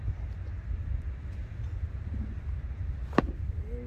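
Wind rumbling on the microphone, with a short laugh at the start and a single sharp crack about three and a half seconds in.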